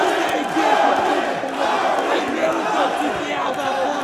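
Fight crowd in an arena shouting and yelling, many voices overlapping in a steady din, with single shouts rising out of it.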